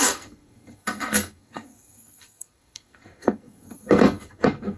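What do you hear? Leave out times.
Cordless electric screwdriver running in short spells to back out small screws.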